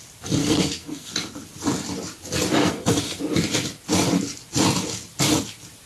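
Spoon stirring crunchy granola and fruit into yogurt in a glass bowl: a string of crunchy scrapes and rustles, roughly one or two a second.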